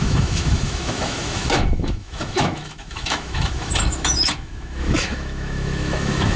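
Metal knocks and clanks from the hand tractor shifting against the steel rack on the tricycle's cargo bed. The loudest is about one and a half seconds in, and several more follow. About halfway through, a steady low hum sets in.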